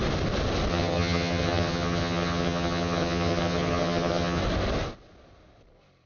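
Wind rushing over the microphone of a camera on a moving motorcycle, with engine and road noise underneath. It drops abruptly about five seconds in, leaving a faint remainder that fades away.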